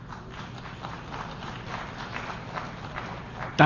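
Audience applause in a large hall, heard faintly and at a distance: a steady patter of many hands that fades in at the start and holds until the speech resumes near the end.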